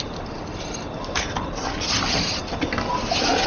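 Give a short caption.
Rustling with scattered light clicks and knocks, as onions and tomatoes are taken out and handled for cutting.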